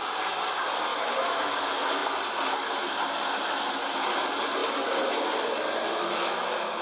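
Steady rushing of water, a waterfall pouring into a cave pool.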